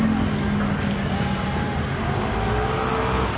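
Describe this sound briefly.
Distant fireworks going off in rapid succession: a continuous low rumble of booms, with scattered sharp crackles and faint voices of people nearby.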